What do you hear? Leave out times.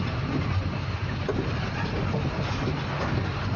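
Truck cab noise while driving on a rough road: the diesel engine running, with the cab rattling.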